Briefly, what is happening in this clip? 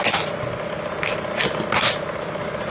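Tarot cards being handled: a few soft, scattered taps and slides of the cards against each other.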